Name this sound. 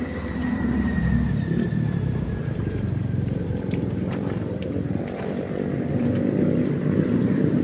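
engine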